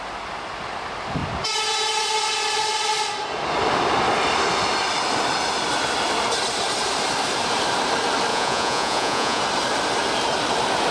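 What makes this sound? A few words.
electric train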